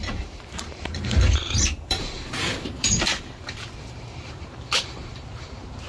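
A door being opened and shut, with a low thump about one and a half seconds in, and a few scattered clicks and footsteps.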